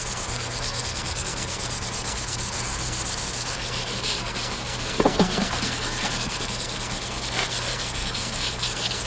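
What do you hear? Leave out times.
Hand scrubbing pad rubbing the bare machined ways of a cast-iron milling machine column in rapid back-and-forth strokes.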